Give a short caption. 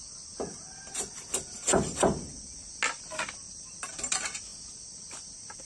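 Bolo knife chopping and shaving a piece of bamboo: irregular sharp knocks.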